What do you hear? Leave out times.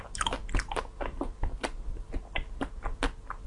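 Biting and chewing of a hard frozen ice bar: many sharp, crunchy bites and crackles at irregular intervals.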